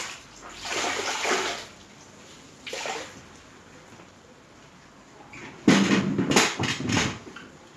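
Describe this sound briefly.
A cleaning cloth being swished and rinsed in a bucket of water and wrung out, water sloshing and splashing back into the bucket in uneven bursts.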